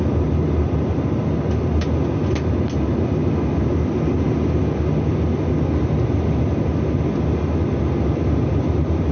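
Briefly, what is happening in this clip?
Steady cabin noise inside a Bombardier CRJ900 airliner in flight: a low-pitched rush of airflow and the rear-mounted GE CF34 turbofan engines.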